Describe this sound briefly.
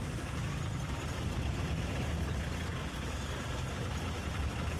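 Heavy truck engine running steadily.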